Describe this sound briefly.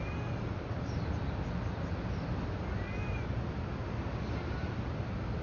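Kitten mews.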